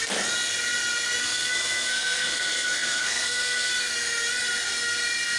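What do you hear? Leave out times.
WLtoy V911 micro RC helicopter's small electric motors and rotors whining steadily in flight, the pitch wavering up and down as the throttle changes.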